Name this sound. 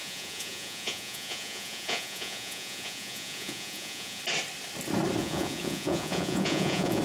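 thunderstorm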